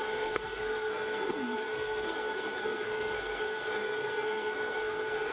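Hot-air popcorn popper running: its fan motor blows with a steady hum and hiss, with a few scattered pops from the last kernels.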